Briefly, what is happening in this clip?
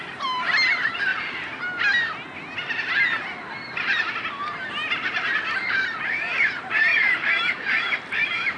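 A flock of birds calling continuously: many short, overlapping calls that rise and fall in pitch, with no break.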